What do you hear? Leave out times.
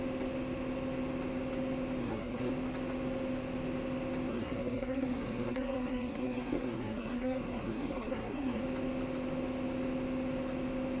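Farm tractor engine running steadily, heard from inside the cab.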